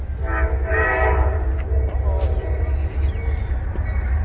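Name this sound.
train horn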